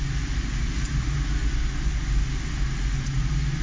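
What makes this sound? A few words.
background rumble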